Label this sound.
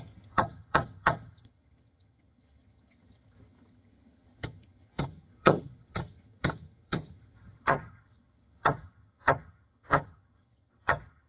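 power drill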